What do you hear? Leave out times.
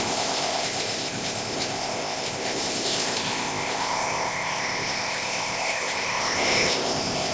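Bagless upright vacuum cleaner running steadily while sucking up sequin confetti from a shag rug into its clear dust canister.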